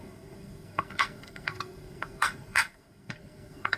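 Irregular sharp plastic clicks and clacks as the hard plastic body of an Aputure Amaran 198 LED light panel is handled and its parts are fingered, about eight in all, the loudest about three-quarters of the way through. A faint steady hum runs underneath.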